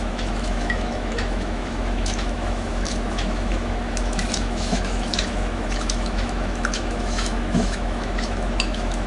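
Noodles being eaten from glass bowls with forks: scattered faint clicks of forks against the glass and soft wet chewing and slurping, over a steady low hum.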